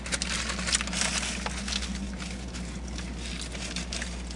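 Paper food wrapper of an Egg McMuffin crinkling as it is unwrapped by hand, in scattered small crackles, over a steady low hum.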